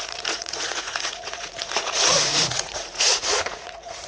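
Clear plastic sleeve crinkling and rustling as a rolled diamond-painting canvas is handled and slid out of it, in irregular bursts with the sharpest crackles a little past halfway.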